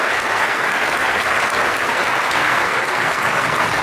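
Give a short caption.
Audience applauding steadily, a dense clapping of many hands in a hall.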